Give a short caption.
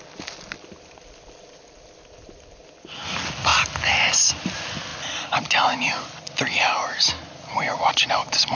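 Footsteps crunching and clicking on the forest floor.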